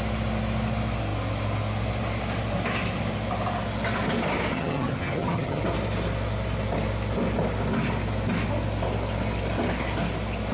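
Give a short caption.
Komatsu D85ESS-2 crawler bulldozer's diesel engine running steadily.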